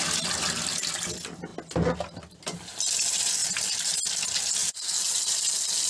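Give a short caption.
Tap water running into a plastic basin of cut potatoes in a stainless steel sink as the potatoes are rinsed by hand.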